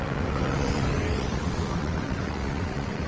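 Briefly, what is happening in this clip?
Road traffic on a busy city street: cars and scooters passing with a steady rumble of engines and tyres.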